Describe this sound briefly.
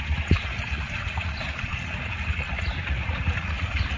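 Steady trickle of running water, with a low rumble underneath.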